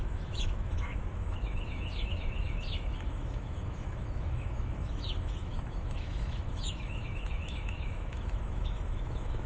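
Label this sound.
sparrow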